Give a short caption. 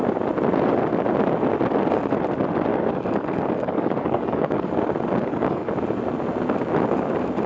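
A road vehicle's engine and wind rush heard from a camera mounted on its front while it cruises along a winding road.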